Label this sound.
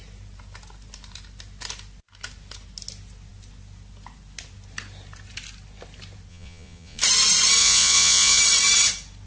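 electric motor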